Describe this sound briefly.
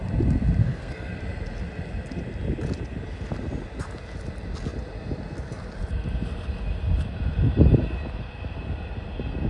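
Freight train cars rolling past, a steady rumble with scattered clicks of wheels over rail joints.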